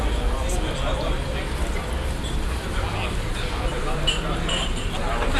cologne, rudolfplatz, weihnachtsmarkt
weihnachtsmarkt ambience am rudolfplatz mittags. hier: "dreaming of a white christmas" zwischen diversen fressständen und dem stadtverkehr
soundmap nrw - weihnachts special - der ganz normale wahnsinn
social ambiences/ listen to the people - in & outdoor nearfield recordings